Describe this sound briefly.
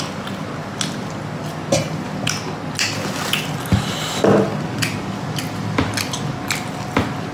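Close-miked eating sounds.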